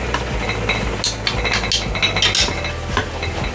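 Wooden chopsticks stirring food in a white ceramic bowl, clicking against its side a handful of times at irregular intervals over a steady low hum.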